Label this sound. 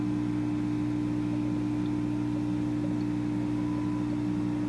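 aquarium pump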